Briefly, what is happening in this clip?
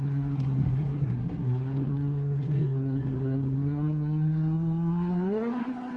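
Ski-Doo snowmobile's two-stroke engine running through an aftermarket race can exhaust as the sled is ridden.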